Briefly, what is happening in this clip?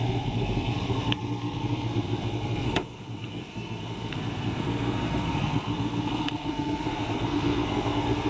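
1971 Fiat 125p 1500's four-cylinder engine idling steadily.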